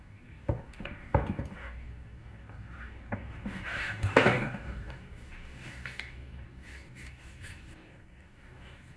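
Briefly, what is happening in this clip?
Hands handling and folding rolled-out dough on a board.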